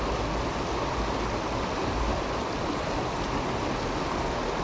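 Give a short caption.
River water rushing steadily over a rocky riffle.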